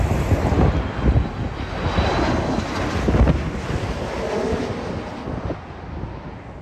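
Jet airliner on approach to land passing overhead, its engine rush swelling to a peak a few seconds in and then fading. Heavy wind buffets the microphone throughout.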